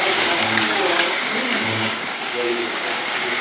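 Several slot cars running laps on a multi-lane track, their small electric motors and tyres making a steady whirring hiss. Quiet voices talk underneath.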